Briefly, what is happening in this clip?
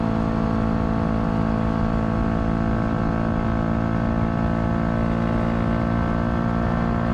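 Yamaha MT-125's single-cylinder four-stroke engine running hard.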